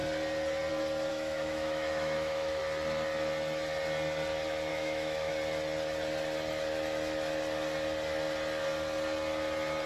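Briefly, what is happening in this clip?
Motor of a small passenger boat running steadily at cruising speed, an even engine drone with a rushing hiss of water and air, heard from on board.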